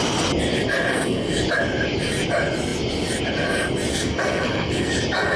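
A woman breathing hard in short, irregular, frightened gasps, about five breaths over the few seconds.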